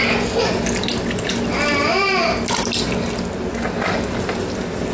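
Red palm oil poured from a bottle into a pot of hot meat stock: a liquid pouring sound, with a couple of sharp knocks.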